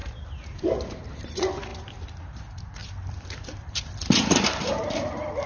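Two dogs playing, making short vocal sounds, with a longer wavering run of them about three and a half seconds in.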